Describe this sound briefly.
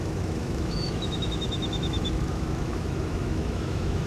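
Steady low engine rumble from distant heavy machinery, mixed with wind.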